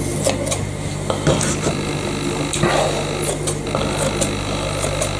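Kitchen scissors snipping through raw steak, a series of short sharp clicks of the blades closing at irregular intervals, over a steady low hum.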